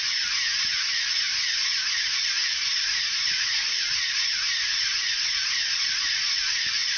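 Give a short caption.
LEGO Technic air compressor running steadily, its four EV3 Large Motors driving eight large pneumatic pumps as it pumps air into a balloon. A constant, high-pitched whir with no low rumble.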